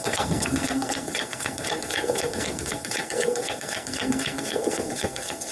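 A deck of cards being shuffled by hand, a quick run of light card clicks at about five or six a second.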